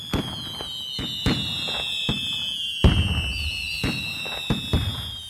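Fireworks: several whistling rockets with long, slowly falling whistles overlapping, and about nine sharp bangs at irregular intervals, the loudest about three seconds in.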